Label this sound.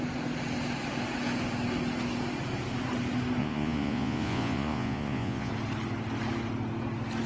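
jet ski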